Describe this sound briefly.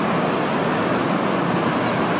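Steady hum of distant city traffic.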